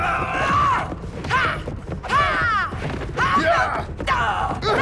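A woman's high, warbling battle cry, repeated in several yells whose pitch swoops up and down, as a hand-to-hand fight breaks out, with a few blows landing between the yells.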